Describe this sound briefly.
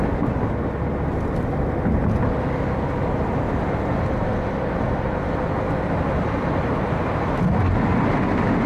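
Car travelling at motorway speed: steady tyre, road and engine noise.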